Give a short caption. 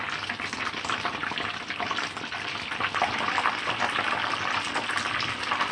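Battered fish pieces deep-frying in a pan of hot oil: a steady crackling sizzle.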